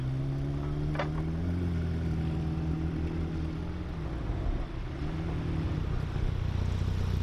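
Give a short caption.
McLaren 720S's twin-turbo V8 running at low speed as the car pulls away.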